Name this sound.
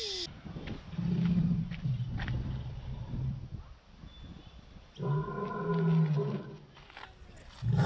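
roar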